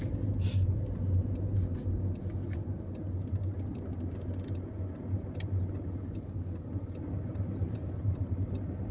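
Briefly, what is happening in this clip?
Car interior noise while driving: a steady engine and tyre hum.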